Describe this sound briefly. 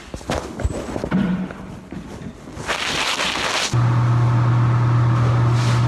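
Handling noise and a few knocks.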